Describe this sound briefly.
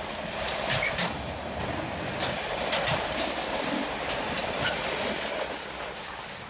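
Autorack freight cars rolling past close by, their wheels clacking irregularly over the rail joints with a steady rumble.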